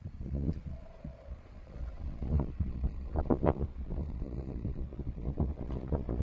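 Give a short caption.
Wind buffeting the microphone: a gusty low rumble that swells and fades, with a few brief knocks from the camera being handled.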